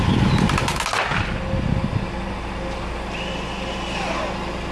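A wooden board cracking and snapping under a car's tyre: several sharp cracks in quick succession about half a second in, as it gives way under the car's weight. A low rumble stops right after the cracks.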